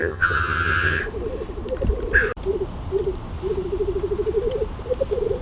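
Male black grouse giving their courtship display calls: a low, rapidly pulsed bubbling coo that rolls on almost without a break and stops shortly before the end, with a hissing sneeze-like call about half a second in that lasts under a second.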